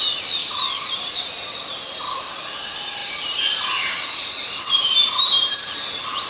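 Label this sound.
birds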